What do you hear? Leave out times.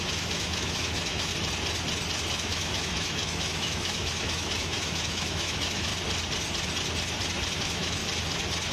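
Screw-making machines running steadily, a continuous fast metallic clatter over a low motor hum.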